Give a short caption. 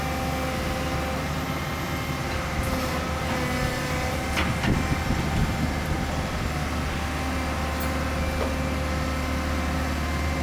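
Tracked hydraulic excavator's diesel engine running steadily as its bucket tears into a building's upper floor.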